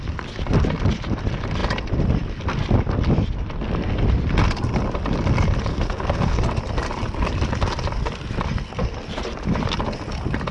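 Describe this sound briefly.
YT Capra mountain bike riding fast down a dirt forest trail: a continuous low rumble of tyres and wind on the camera microphone, broken by frequent rattles and knocks as the bike hits bumps, roots and rocks.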